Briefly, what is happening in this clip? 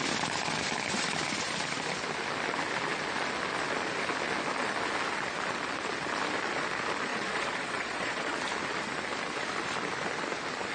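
Heavy rain falling onto flooded ground and standing water, a steady dense hiss of countless drops splashing.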